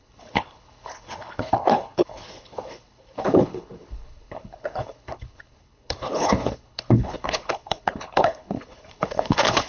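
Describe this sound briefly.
Cardboard boxes of Panini Elite Extra Edition baseball cards and their plastic-wrapped packs being handled and set down on a table: scattered short taps and thuds with brief crinkles of wrapper plastic.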